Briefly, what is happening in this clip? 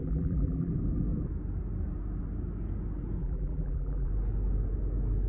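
Steady cabin rumble of a jet airliner in flight: engine and airflow noise heard from a passenger seat.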